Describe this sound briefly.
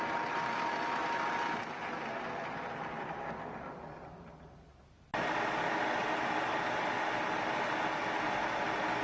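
BMT 1440 ZH centre lathe's spindle drive and headstock gearing.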